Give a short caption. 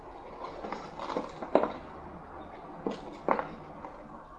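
Steady background hiss with about six scattered short clicks and taps.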